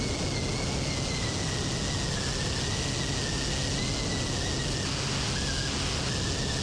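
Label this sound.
turboprop airplane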